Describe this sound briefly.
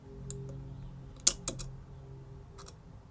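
Metal parts clicking and knocking as a gasketed piece is worked by hand onto an aluminium pit-bike cylinder head.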